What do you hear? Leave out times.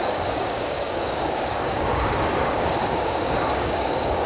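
Night insect ambience: crickets trilling steadily with faint regular chirps, over a low wash that swells and eases a couple of times.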